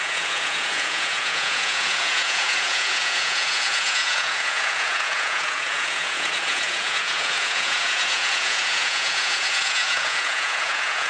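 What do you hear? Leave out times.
Plarail E6 series Komachi toy shinkansen, its motor car fitted with an Ultra Dash Motor, running steadily on plastic track: a continuous motor whir with wheels rattling on the track joints.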